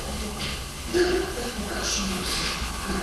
cologne, sachsenring, balloon whistles and kids cry
the whisteling of some ballons on a child's birthday, then the crying of the frightened child
soundmap nrw: social ambiences/ listen to the people in & outdoor topographic field recordings